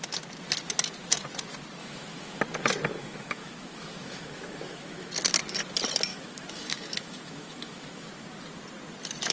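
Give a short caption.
Climbing rack clinking.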